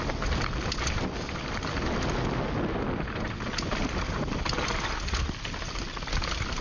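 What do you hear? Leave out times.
Commencal mountain bike riding fast down a rough trail: tyres rumbling over dirt and rock, with the bike clattering and rattling and wind buffeting the microphone.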